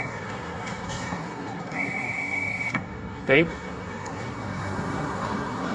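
Power Probe 3 circuit tester beeping. A steady high tone cuts off just after the start, then sounds again for about a second from two seconds in, signalling voltage picked up on the wire under test.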